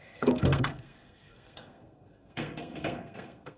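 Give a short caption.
Knocks and scrapes of a hand tool and hands working on a metal duct pipe fastened against a wooden joist, in three short bursts.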